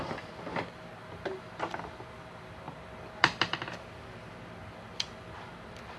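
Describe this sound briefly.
Irregular light clicks and taps of metal parts and a screwdriver being handled on a fan's electric motor during reassembly.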